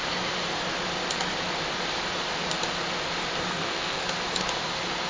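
A few faint computer mouse clicks over a steady microphone hiss.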